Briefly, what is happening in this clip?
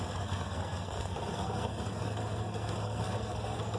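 Drag race cars idling with a steady low rumble at the starting line.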